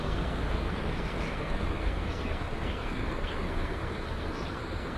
楓港溪, 南迴公路, Shizi Township - Morning next to the highway
Beside the road, stream, in the morning, Traffic sound, Bird call, Morning next to the highway
Binaural recordings, Sony PCM D100+ Soundman OKM II